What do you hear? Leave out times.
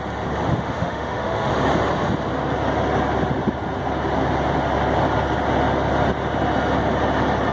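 Steady rushing outdoor vehicle noise, with trucks and road traffic running nearby, mixed with wind on the microphone.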